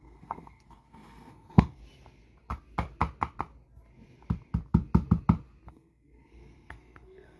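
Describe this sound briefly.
Trading cards and their cardboard box being handled: sharp clicks and taps as a tight stack of cards is worked out of the box.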